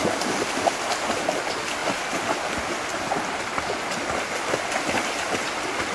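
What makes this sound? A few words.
water splashing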